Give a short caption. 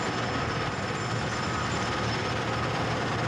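Cat 325CL excavator's diesel engine and hydraulics working steadily under load, mixed with the running screener, with a steady high whine through the din.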